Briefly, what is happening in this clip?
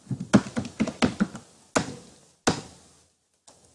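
A run of about ten sharp clicks and taps from a computer mouse and keyboard on a desk, each with a short ring-out.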